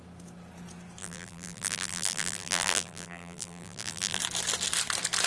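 Foil wrapper of a Topps Chrome trading-card pack crinkling as it is handled and torn open, in two bursts of a second or so each, the first about one and a half seconds in.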